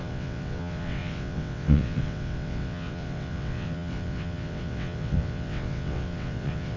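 Spatula stirring muffin batter in a mixing bowl: soft scraping with two knocks against the bowl, about one and a half seconds in and again about five seconds in, over a steady electrical hum.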